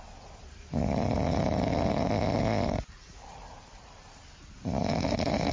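Loud, rasping snoring: two long snores about four seconds apart, each lasting about two seconds.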